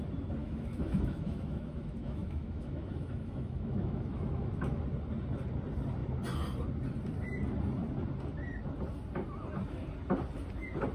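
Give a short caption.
Electric commuter train heard from inside a carriage while running along the track: a steady wheel-and-rail rumble.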